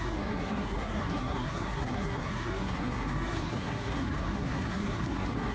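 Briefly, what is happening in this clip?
Maltese puppies eating soft wet dog food from a dish, with faint wet smacking and licking, over a steady background hum.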